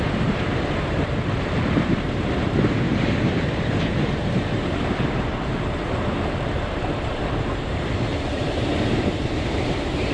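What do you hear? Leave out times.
A car driving on a dirt road: steady engine and tyre noise, with a few small knocks.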